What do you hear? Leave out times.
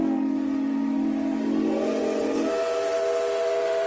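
Steam whistles of Shay geared steam locomotives blowing long, loud, overlapping blasts, several chime tones at once. The higher notes start and stop several times with a wavering, bending pitch as the valves are worked.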